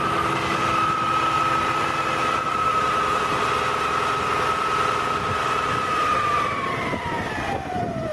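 Cummins ISM inline-six diesel engine running in an open, stripped truck chassis, with a strong steady high whine over the engine note. Over the last two seconds the whine drops in pitch as engine speed falls.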